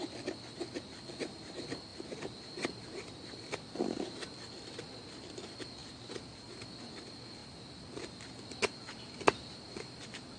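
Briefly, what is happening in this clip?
Knife blade whittling a dry wooden stick into a feather stick: short, irregular scraping cuts and clicks.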